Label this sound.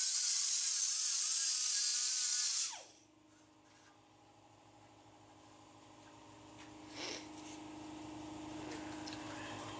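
power tool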